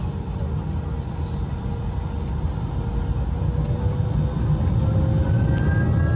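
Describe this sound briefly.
Airbus A319 jet engines heard from inside the cabin: a steady whine over a low rumble.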